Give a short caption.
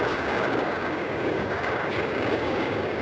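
Motorcycle running on the move, with wind rushing over the microphone.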